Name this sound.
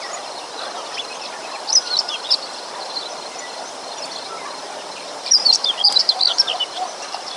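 songbird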